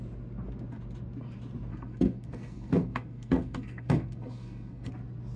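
Four sharp knocks and clacks of hard plastic parts of a vacuum cleaner being opened and handled, a little over half a second apart, over a steady low hum.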